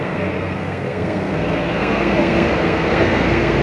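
Steady background rumble and hiss with no distinct events, swelling slightly in the second half.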